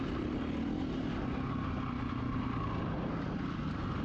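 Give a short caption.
Enduro motorcycle engine running while ridden off-road.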